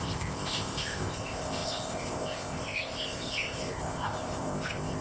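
Outdoor ambience: a steady low rumble with scattered short bird chirps. A faint thin steady tone is held for about two and a half seconds in the middle.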